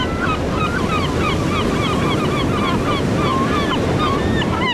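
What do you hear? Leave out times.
Waves washing on a shoreline with wind noise, and birds calling in runs of rapid, repeated chirps.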